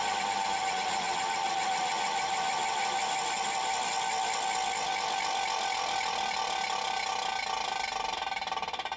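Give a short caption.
Humming spinning top spinning, giving a steady hum of several notes at once.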